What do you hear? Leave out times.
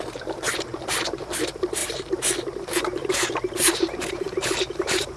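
Cattle feeding.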